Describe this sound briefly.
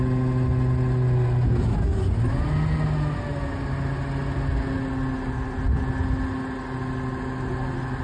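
Automated side-loader garbage truck running, a steady engine hum with a whine.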